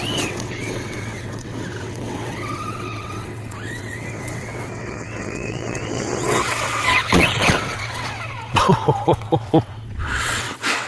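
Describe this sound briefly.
Team Associated Rival MT8 RC monster truck running on 6S: its brushless electric motor whines up and down in pitch as the throttle is worked, with a few sharp knocks of hard landings.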